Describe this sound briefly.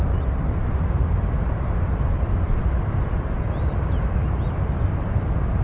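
Rural dawn ambience.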